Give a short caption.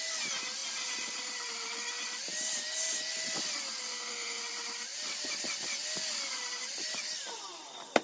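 Small handheld power grinder grinding a steel knife blade held in a vise, in two long runs. Its high whine wavers in pitch as it bears on the metal.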